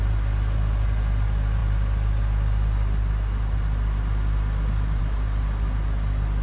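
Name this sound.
engine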